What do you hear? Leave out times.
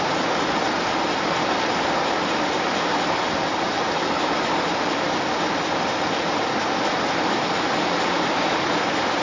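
Diesel freight locomotives led by CSX 3247 rumbling steadily as they approach slowly.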